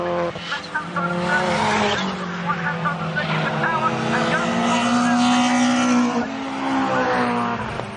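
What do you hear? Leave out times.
Peugeot 206 GTi race cars' four-cylinder engines running hard as a pack of cars comes through a corner and past. Several engine notes overlap, rising and falling in pitch over and over as the cars lift, brake and accelerate.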